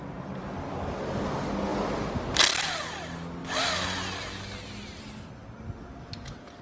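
Pneumatic wrench working bolts on a manual transmission housing, run in two short bursts about a second apart, each trailing off in a falling whine as the tool spins down.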